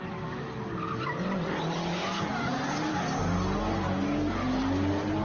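Cars drifting through an intersection: engines revving in repeated rising pulls while the tyres squeal.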